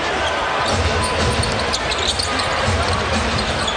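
Basketball being dribbled on a hardwood court, repeated low bounces, over the steady noise of an arena crowd.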